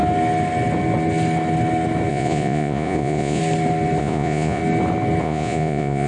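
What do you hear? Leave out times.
Small tour boat's engine running steadily under way, holding one even pitch, with wind on the microphone.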